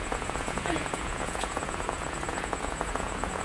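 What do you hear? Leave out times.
Steady rain falling.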